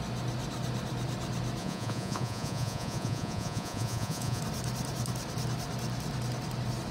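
Yellow wax crayon colouring on paper: a steady, soft, scratchy rubbing of rapid back-and-forth strokes, laying yellow over blue to mix green.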